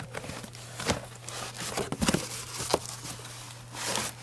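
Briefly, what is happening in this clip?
Close handling noise.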